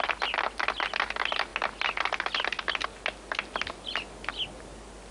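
A small group clapping hands: many quick, irregular claps that thin out and stop about three and a half seconds in. Two short high chirps follow soon after.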